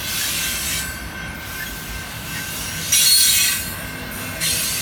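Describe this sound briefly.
Double-stack intermodal well cars rolling past: a steady rumble of steel wheels on rail.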